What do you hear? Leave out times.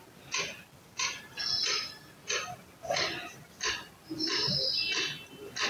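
A hand tool's tip worked in short repeated strokes over a patch on a plastic water tank.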